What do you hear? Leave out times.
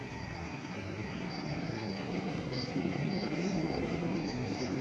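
Outdoor city ambience.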